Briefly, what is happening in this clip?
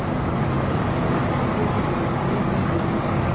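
Interior running noise of a Montréal Metro Azur (MPM-10) rubber-tyred train cruising at steady speed through a tunnel, heard inside the car: an even rumble and rush with a faint steady hum, unchanging throughout.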